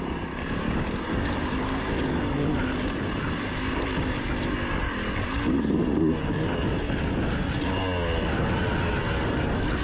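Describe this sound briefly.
Dirt bike engine running under way, its note rising and falling repeatedly with the throttle.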